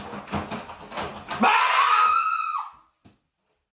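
A startled scream: one loud, high cry of about a second, rising and then falling in pitch, about halfway through, after a few knocks and rustling. The sound cuts off abruptly.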